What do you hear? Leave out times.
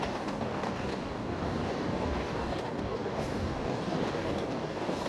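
Norfolk Southern freight locomotive's air horn blowing.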